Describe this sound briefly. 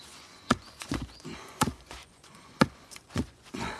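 A bushcraft knife's tip being driven into a wooden stump again and again in a tip-strength test.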